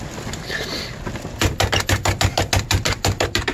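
Small handheld scraper worked rapidly back and forth on a laminated board, about seven sharp strokes a second for some two seconds, starting partway in and stopping abruptly near the end.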